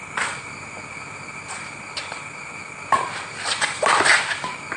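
Badminton rackets striking a shuttlecock during a rally: a soft hit about half a second in, a sharper one around three seconds, and the loudest, close hit about four seconds in.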